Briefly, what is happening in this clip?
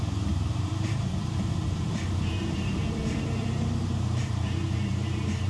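Side-by-side off-road vehicle's engine running steadily while driving over a dirt trail, heard from inside the cab, with a few short knocks and rattles from the bumpy ground.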